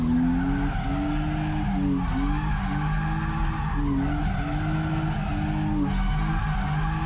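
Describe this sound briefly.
BMW E36 328i's M52B28 straight-six, heard from inside the cabin, revving up and dropping back over and over while the car is drifted, with tyres skidding and squealing.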